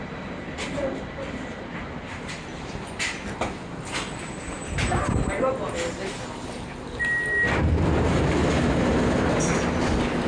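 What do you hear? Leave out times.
Metro train doors closing.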